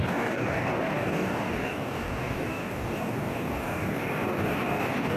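Waves washing up a sandy beach: a steady rush of surf. There is a brief low rumble of wind on the microphone at the very start.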